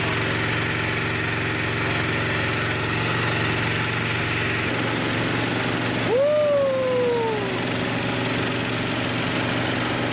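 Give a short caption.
Long-tail boat engine running steadily under way.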